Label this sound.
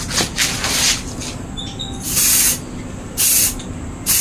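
spray can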